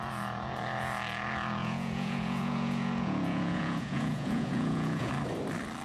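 Off-road race truck's engine running hard on a dirt course, holding a steady note, then stepping up in pitch about three seconds in and wavering up and down with the throttle.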